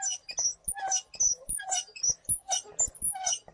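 Hand-turned corn grinding mill being worked, giving a quick, uneven run of short squeaks and knocks, several a second.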